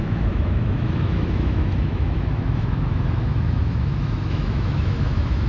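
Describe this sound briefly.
Steady rumble of street traffic, with no single event standing out.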